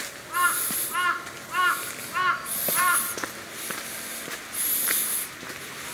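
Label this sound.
bird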